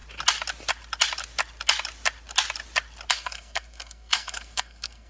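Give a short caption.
Multi-pump pneumatic air rifle being pumped up.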